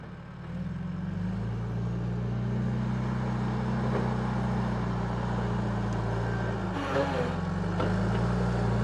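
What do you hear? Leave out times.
Backhoe loader's diesel engine working under load as it pushes and levels dirt.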